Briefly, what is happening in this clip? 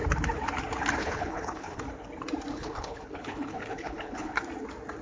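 A large flock of Gulgasht pigeons cooing together in a steady murmur. Scattered sharp clicks run through it.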